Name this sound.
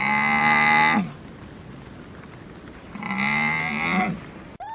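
camel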